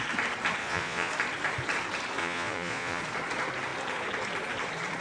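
Audience applauding, the clapping thinning out and growing quieter toward the end.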